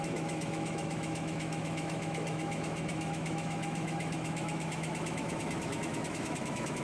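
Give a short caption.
N-fold hard paper towel folding machine running at high speed: a loud, steady mechanical drone with a strong low hum and a fast, even clatter.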